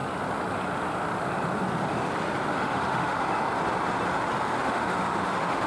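Steady rushing noise of distant road traffic, swelling a little about halfway through.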